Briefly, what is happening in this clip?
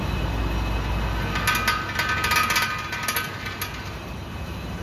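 Drill press running with its bit boring through a shovel's steel socket into the wooden handle.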